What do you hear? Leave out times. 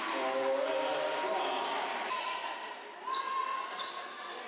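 Live game sound in a large gymnasium: a basketball dribbling on the hardwood court, short high sneaker squeaks and voices calling out.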